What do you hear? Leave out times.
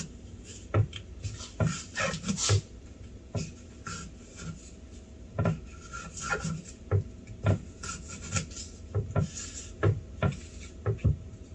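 A paring knife cutting and coring an apple on a wooden cutting board.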